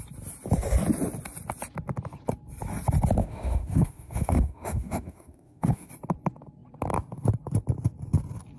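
Cat inside a cardboard box scratching and rustling against the cardboard: irregular scrapes and taps with a few heavier knocks, pausing briefly a little past the middle.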